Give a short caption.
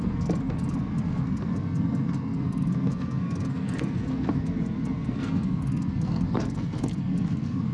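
Scattered light plastic clicks and knocks as gloved hands work a new air filter into the Mazdaspeed 3's plastic airbox and press the lid down, over a steady low rumble.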